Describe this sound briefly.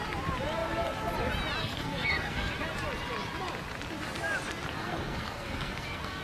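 Several spectators' voices shouting and calling out over one another to passing cross-country runners, with the runners' footsteps on grass underneath.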